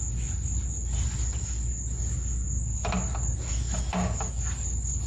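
Steady high-pitched insect trill, with two short knocks about three and four seconds in as the plastic intake manifold is handled.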